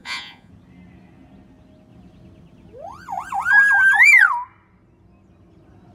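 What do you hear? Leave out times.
Hill myna calling.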